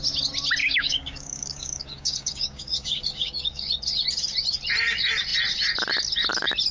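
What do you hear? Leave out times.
Small birds chirping busily and continuously in high twitters.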